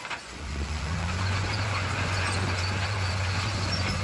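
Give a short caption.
Komatsu crawler bulldozer's diesel engine running under load as it pushes rocky soil.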